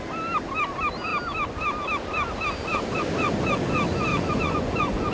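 Birds calling in a fast run of short, repeated calls, about three or four a second, over a steady background hiss.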